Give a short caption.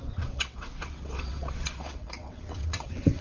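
Close-miked chewing of a mouthful of curry and rice, with many small wet mouth clicks and smacks.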